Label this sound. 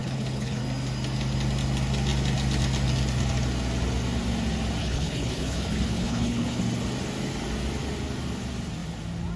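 truck engine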